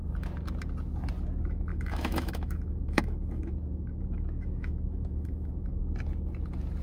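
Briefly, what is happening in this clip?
Light plastic handling noises and a sharp click as a DC barrel plug is pushed into a small plastic LED controller box, over a steady low hum.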